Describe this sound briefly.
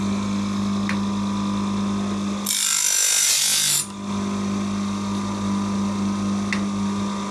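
Band-saw blade sharpener running.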